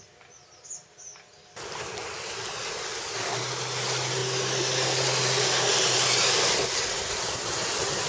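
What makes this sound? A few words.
motorboat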